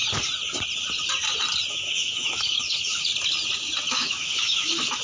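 A large flock of young broiler chicks peeping all at once, a dense high chatter of overlapping cheeps. There are two short knocks about half a second and half a second in.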